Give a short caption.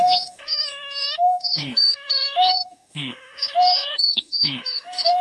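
Recorded calls of greater painted-snipe and a rail, mixed as a bird-trapping lure.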